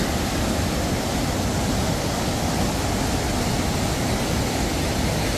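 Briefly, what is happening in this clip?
Steady rush of a mountain stream running over rocks.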